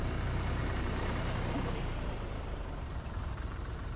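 Vintage tractor engines running on the road, a steady low engine note that eases slightly after about two seconds.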